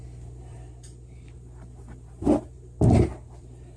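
Two thuds on a carpeted floor about half a second apart, the second louder and longer: a person's feet and body landing from a gainer backflip and falling, a failed landing.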